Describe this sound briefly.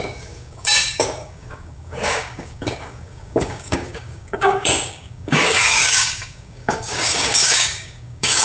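High-heeled sandals stepping on and grinding the broken pieces of a Chrysler 300B model car on a concrete floor.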